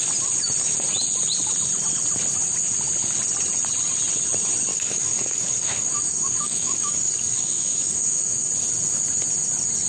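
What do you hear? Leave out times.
Steady, high-pitched chorus of insects trilling without a break, with a few faint bird chirps and small clicks over it.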